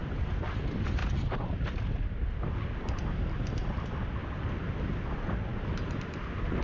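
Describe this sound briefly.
Steady wind rumble on a handlebar- or helmet-mounted action camera's microphone while cycling, mixed with road traffic.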